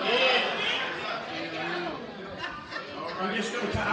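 Speech: a man preaching over a microphone in a large room, with other voices chattering underneath.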